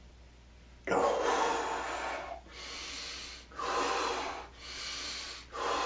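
A man's forceful breathing: a sudden loud intake of breath about a second in, ending a held breath, then deep breaths in and out through the mouth and nose, a louder one about every two seconds with softer ones between.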